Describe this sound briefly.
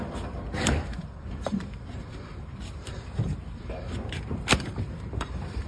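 Large flat hoof-trimming blade shearing through a donkey's hoof horn against a tyre-rubber pad: a few sharp cracks as slices of horn come away.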